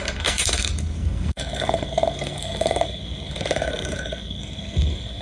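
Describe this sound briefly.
Kitchen clatter.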